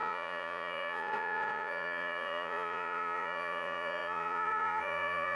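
German two-tone emergency siren (Martinshorn) on a car with a roof-mounted blue light, alternating between a high and a low note, switching about every three quarters of a second.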